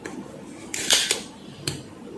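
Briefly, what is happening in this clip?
Spring-loaded manual desoldering pump (solder sucker) clicking and snapping as it is cocked and triggered over soldering-iron-heated joints to suck up the molten solder.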